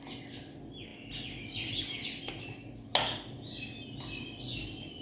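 Small birds chirping in short repeated calls, with one sharp metallic clink about halfway through.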